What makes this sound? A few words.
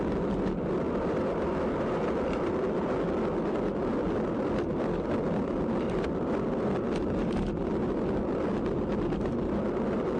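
wind noise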